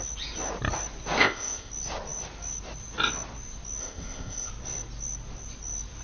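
Domestic pig giving several short grunts, the loudest about one and a half seconds in, with a faint regular high ticking behind them.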